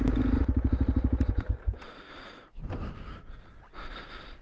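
Yamaha XT660Z Ténéré's single-cylinder engine running at a low idle, its beats spreading out as it is switched off about one and a half seconds in, followed by a softer hiss and rustle.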